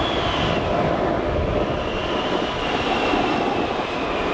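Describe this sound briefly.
Snow tube sliding fast down a snow-tubing lane, heard from a camera on the tube: a loud, steady rumbling scrape of the tube over packed snow with wind on the microphone.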